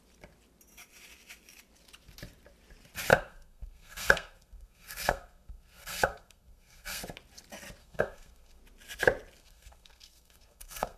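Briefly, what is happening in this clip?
Knife chopping apple on a cutting board.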